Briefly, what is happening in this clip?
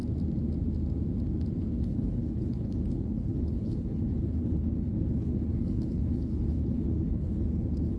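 Steady low rumble inside the cabin of a Boeing 737-800 in its climb after takeoff: the CFM56-7B jet engines and air rushing past the fuselage, heard from a window seat over the wing.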